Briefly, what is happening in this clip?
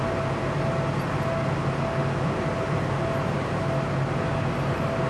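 Steady electric-train hum with a constant whine, from the running equipment of a train standing at the station.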